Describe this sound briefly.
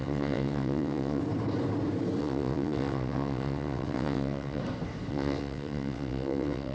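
Electric train running along the track, heard from the front of the car.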